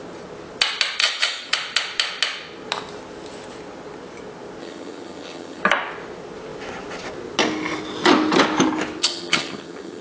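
Sharp metal-on-metal taps and clanks of an espresso portafilter and tamper: a quick run of about seven taps, a single knock a few seconds later, then a cluster of clanks with a brief ring near the end as the portafilter is handled at the machine.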